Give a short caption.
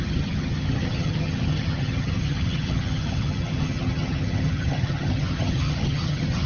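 A slow-moving freight train rolling past: a steady low rumble of the cars on the rails, with scattered wheel clicks.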